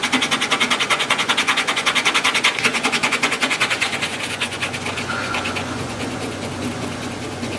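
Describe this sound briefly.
Fingertips rubbing damp paper off a dried Mod Podge image transfer: a quiet, continuous scratchy rubbing of many quick strokes. The softened paper backing is being rolled away so that only the printer toner image stays on the card.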